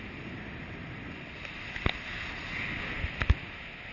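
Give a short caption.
Wind rushing over the microphone of a camera carried on a paraglider in flight, a steady rumbling hiss.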